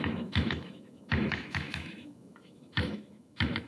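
Chalk writing on a blackboard: clusters of quick, sharp taps and short strokes, with brief quiet gaps between them.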